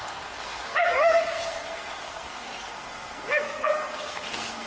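Two short whining animal calls, one about a second in and another about two and a half seconds later. Each slides up quickly and then holds a steady pitch.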